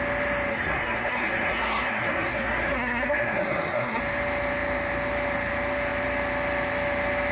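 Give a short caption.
An engine running steadily, with a constant whine over it.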